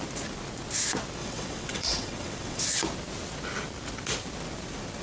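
Magic: The Gathering trading cards being handled one by one: about five short, soft snaps and slides, roughly one a second, as each card is moved through the stack, with near silence between.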